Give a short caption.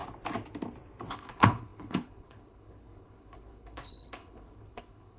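Plastic clicks and knocks from the capsule adapter of a HiBREW capsule coffee machine being handled.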